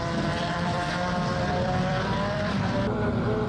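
Banger-racing vans' engines revving hard under load as they push and shove into a turn, with a sustained engine note that drifts slowly in pitch.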